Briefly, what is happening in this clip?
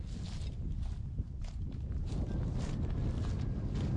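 Footsteps crunching over dry brush and bare ground under a steady low rumble.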